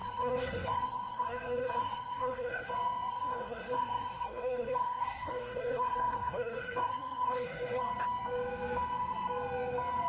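Fire engine sirens on an emergency run, heard from inside the cab: a high-low two-tone switching back and forth at a steady pace, with a slower wail rising and falling over it and the engine running underneath.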